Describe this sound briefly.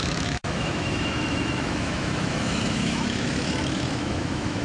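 Road traffic passing close on a rain-wet street: vehicle engines and tyres running as a steady noise.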